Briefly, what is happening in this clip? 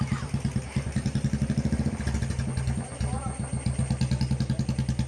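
Royal Enfield motorcycle engine running loud with an even, rapid beat as the bike pulls away and rides off.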